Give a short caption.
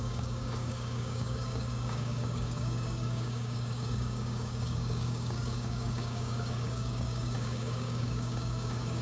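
Water running steadily from a bathroom tap: a continuous, even rushing hiss with a steady low hum under it.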